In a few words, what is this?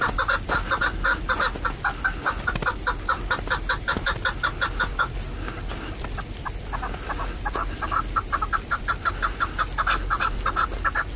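bird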